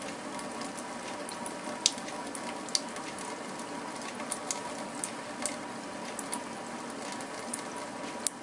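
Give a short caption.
Thin stream of tap water running steadily from a kitchen faucet into a stainless steel sink while a kitten laps at it, with scattered sharp clicks and small splashes at irregular moments.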